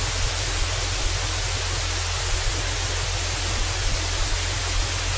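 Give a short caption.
Loud, steady static hiss with a low hum underneath, unchanging throughout: noise in the audio feed that covers any sound from the room.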